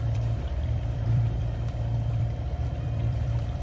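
Steady low drone of a boat's engine running under way at sea, even in level with no change.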